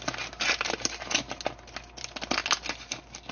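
Foil booster pack wrapper crinkling and tearing as it is torn open by hand: a dense run of sharp crackles, loudest just after the start.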